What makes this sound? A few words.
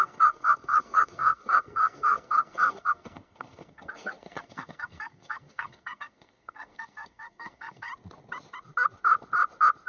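turkey call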